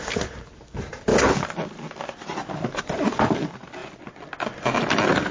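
Cardboard packaging being handled: rustling with a few sharp knocks and scrapes, the loudest about one and a half seconds in.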